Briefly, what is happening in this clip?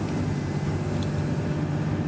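CAT 320D excavator's diesel engine running with hydraulic whine as the bucket works broken rock.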